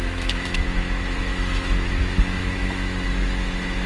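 Boat's outboard motor running steadily at cruising speed, with water rushing along the hull. A few light clicks sound about half a second in.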